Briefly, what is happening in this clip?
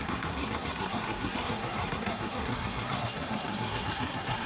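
Small single-cylinder diesel engine that drives a sugarcane juice roller press, idling with an even, rapid pulsing beat.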